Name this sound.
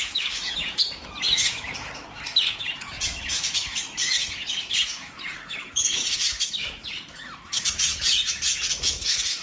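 budgerigar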